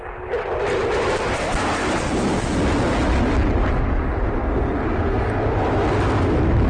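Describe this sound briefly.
Jet roar from a Eurofighter Typhoon's two Eurojet EJ200 engines.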